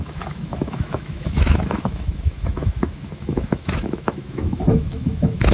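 Handling noise from a phone held by someone standing still: a low rumble with scattered small clicks and rustles of clothing, and three short rushes of noise, near two seconds in, about four seconds in and near the end.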